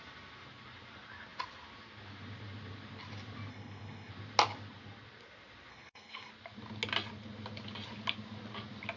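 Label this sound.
pouring milk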